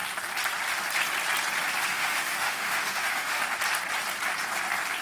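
Audience applauding, many hands clapping at an even, steady level.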